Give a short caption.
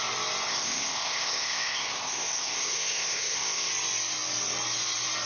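Handheld electric sander running steadily and grinding against pool plaster, sanding down peeling plaster ahead of patching, with a high motor whine that wavers a little as it is pressed and moved.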